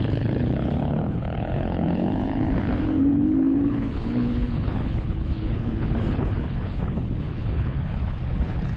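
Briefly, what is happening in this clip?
A 2018 KTM EXC 250 F's single-cylinder four-stroke engine running hard off-road, its revs rising and falling again and again as the throttle opens and closes. A few sharp knocks from the bike come through along the way.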